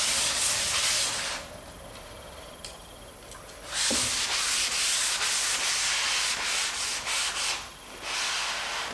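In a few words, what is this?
sponge scrubbing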